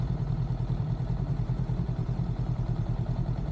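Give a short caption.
Motorcycle engine idling steadily with an even low pulse, the bike standing still in traffic.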